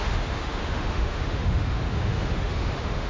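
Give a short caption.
Wind buffeting the microphone over the steady wash of waves and surf in a choppy inlet.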